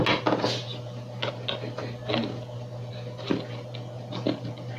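Scattered small metallic clicks and light knocks as a volume potentiometer's lock nut and washer are fitted and tightened with pliers against a plywood panel. A steady low hum sits underneath.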